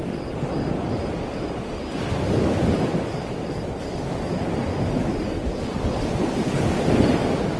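Sea waves washing on a rocky shore with wind, the wash swelling twice, and a faint high chirp pulsing about three times a second.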